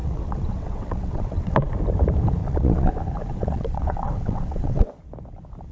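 Muffled underwater rumble and crackle of creek water moving against a submerged camera. A sharp knock comes about four and a half seconds in, after which the sound turns quieter and duller.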